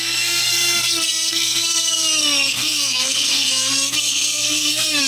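Dremel rotary tool with a flexible-shaft handpiece, spinning up and cutting into a plastic panel. A steady high whine that sags in pitch as the bit bites in, about two and a half seconds in and again near the end.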